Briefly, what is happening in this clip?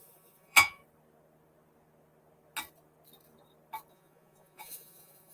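Stainless steel bowl clinking against a Pyrex glass measuring cup while oil is poured slowly: four light clinks.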